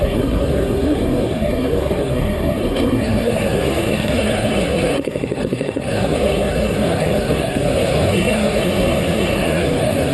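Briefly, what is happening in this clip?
Light aircraft's engine and propeller droning steadily in the cabin during the climb after takeoff.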